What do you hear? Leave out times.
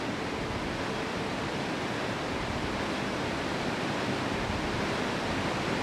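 Barnafoss waterfall: a steady rush of falling water, an even, dense noise with no pitch that slowly grows louder.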